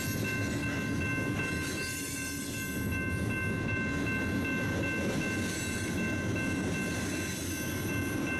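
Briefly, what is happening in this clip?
Freight train of covered hopper cars passing a grade crossing close by: steady rolling noise of the cars' wheels on the rails, with irregular clacks over the joints and a steady high-pitched whine over it.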